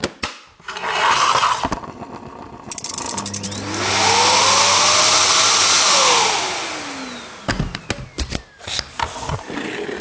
Sound effects > Other
Vacuum cleaner ASMR
Edited recordings of my Philips PowerPro 7000 series Bagless Vacuum Cleaner into one ckicly ckalk vrumm sound ear candy words thing. Recorded with a Tascam FR-AV2 and a Sennheiser MKE600 shotgun microphone. 2025 07 26 edited the 28th. France. Using audacity.
Sennheiser, designed, MKE600, Experimental, vacuum, ear-candy, FR-AV2, ASMR, tascam, vacuum-cleaner, cleaner